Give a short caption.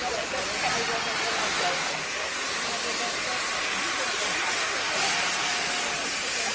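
Steam locomotive standing still and venting steam in a steady, loud hiss.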